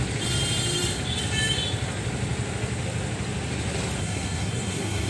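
Steady low rumble of an idling vehicle engine, with a few brief high chirps about half a second in.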